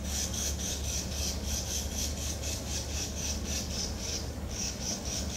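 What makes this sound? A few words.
insects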